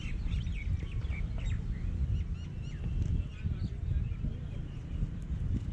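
Birds chirping: many short, quick calls, one after another, over a steady low rumble.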